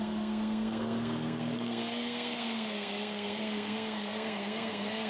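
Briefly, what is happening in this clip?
A pulling vehicle's engine held at high revs under load.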